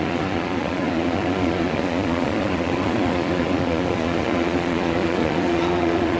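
Steady mechanical hum of a workshop: an even rushing noise with one held tone running through it, like a fan or machine running continuously.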